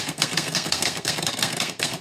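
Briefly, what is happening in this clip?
Manual typewriter typing: runs of rapid, clacking keystrokes broken by brief pauses.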